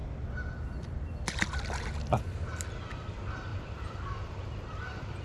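A small largemouth bass let go into a shallow creek: a brief splash and clatter of knocks about one and a half seconds in, over a steady low rumble, with faint short bird calls later on.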